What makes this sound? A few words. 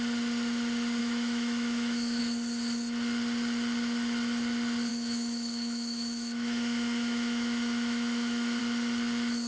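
bench grinder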